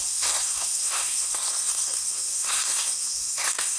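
Footsteps crunching and rustling through leaf litter and undergrowth, a few irregular steps with the loudest near the end, over a steady high insect drone.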